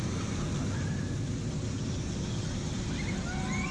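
Zamperla motorbike roller coaster train running along its steel track overhead: a loud, steady low rumble, with a few short rising squeals near the end.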